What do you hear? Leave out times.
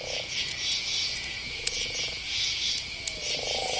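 Night chorus of crickets and frogs.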